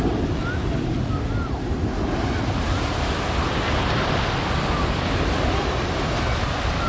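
Steady outdoor wind noise buffeting the microphone, a dense low rumble with no breaks, with a few faint short chirps now and then.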